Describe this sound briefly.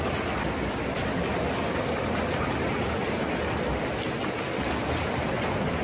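Swimmers splashing through front crawl in a pool, a steady wash of water noise from their arm strokes and kicks.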